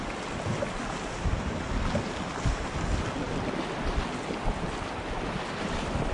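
Rushing whitewater of river rapids around a packraft, a steady hiss of water, with wind buffeting the microphone.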